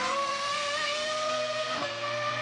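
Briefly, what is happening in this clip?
Ferrari Formula One car's V10 engine running at high revs.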